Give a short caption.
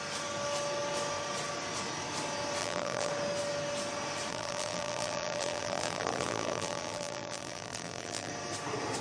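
Steady machinery noise from a pig-slurry treatment plant's pumps and motors: a constant loud hiss and hum with several held tones.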